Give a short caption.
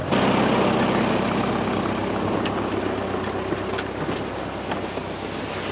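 Small red farm tractor's engine running steadily as it tows a wooden cargo sledge over snow.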